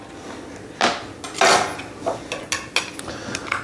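Kitchen utensils clinking and knocking: a knife and a spoon against a metal mixing bowl and the countertop. There are two sharp clinks about a second and one and a half seconds in, then lighter taps and scrapes.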